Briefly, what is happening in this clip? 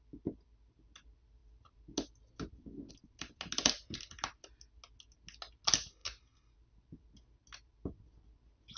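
Adhesive and pull pouch crackling and tearing as a OnePlus Nord CE4's battery is pulled free of the frame. Scattered short crackles and clicks.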